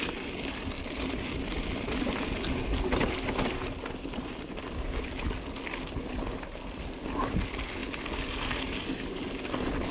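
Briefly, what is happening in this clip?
Wind rushing over the microphone of a mountain bike ride, with a few sharp knocks and rattles from the bike over the rough trail.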